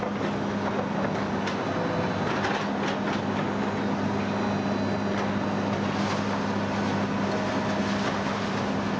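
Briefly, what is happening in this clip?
Y81-1600 hydraulic metal baler running: a steady machine hum under dense mechanical noise, with scattered metallic clanks and knocks as compressed scrap is pushed out of the chamber as a bale.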